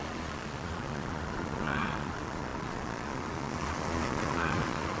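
Ocean surf breaking and washing up the sand close by: a steady rushing wash of water.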